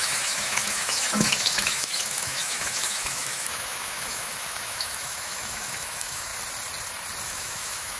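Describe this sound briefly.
Sweet potato sticks deep-frying in hot oil in a wok. The sizzling starts suddenly and loud as they go in.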